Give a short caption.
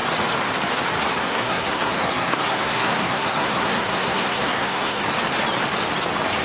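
Steady rain falling on corrugated metal roofing, a dense, even hiss of drops.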